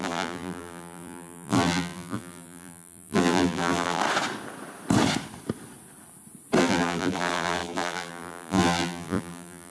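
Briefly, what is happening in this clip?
Outer Limits 500 g nine-shot consumer firework cake firing.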